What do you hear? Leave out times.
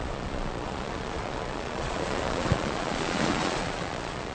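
Ocean surf washing onto a beach.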